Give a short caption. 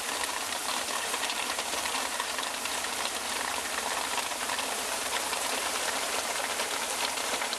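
Heavy rain pouring down: a dense, steady hiss of a downpour.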